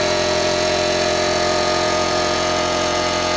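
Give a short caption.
Air compressor running under load with a steady hiss of compressed air from the paint spray gun.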